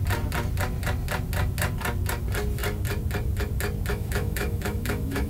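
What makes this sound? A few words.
ticking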